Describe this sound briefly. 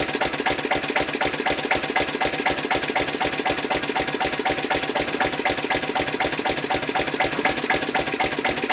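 Lister CS single-cylinder diesel stationary engine running steadily, with a rapid, even beat.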